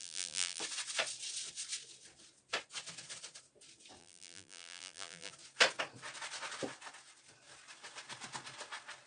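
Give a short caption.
Hand scrubbing of a bathroom washbasin: fast back-and-forth rubbing strokes, broken by a few knocks.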